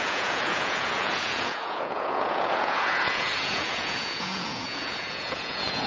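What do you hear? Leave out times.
Steady, even rushing hiss on a high-flying rocket's onboard camera audio, like static.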